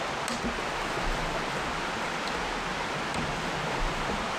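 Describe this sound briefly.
Steady rushing of wind, with about eight sharp clicks and knocks spread through it as the metal poles and plastic clips of a small A-frame tent are handled and snapped together.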